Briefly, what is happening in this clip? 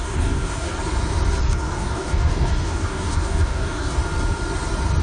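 Steady low engine and road rumble heard from inside a moving bus.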